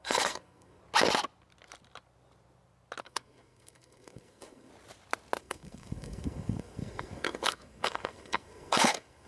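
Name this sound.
airsoft gun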